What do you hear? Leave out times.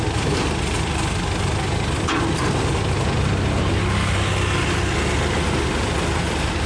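A diesel engine idling steadily.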